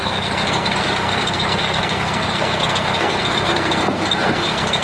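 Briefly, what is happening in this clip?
Diesel engine of a truck-mounted forklift running steadily under load as the machine drives, with a steady high whine over the engine note.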